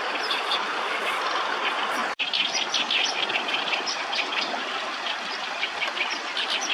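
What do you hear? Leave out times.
Light-vented bulbul calling.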